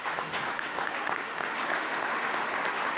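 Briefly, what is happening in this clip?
Audience applauding.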